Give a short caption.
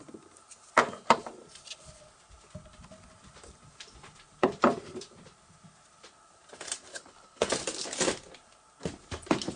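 Irregular knocks, clicks and clatter of an Aeropress coffee maker's plastic parts and a mug being handled and set down on a wooden counter, a dozen or so separate bursts with quiet stretches between.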